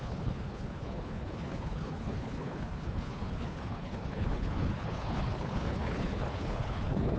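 Wind blowing on the microphone over a steady rush of surf.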